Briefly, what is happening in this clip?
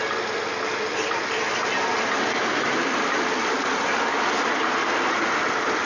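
City street traffic running steadily.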